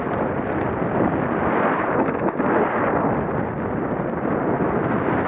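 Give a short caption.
Wind rushing over a rider-mounted camera's microphone at speed, mixed with the rumble and rattle of a downhill mountain bike's tyres and frame on a dirt and gravel trail.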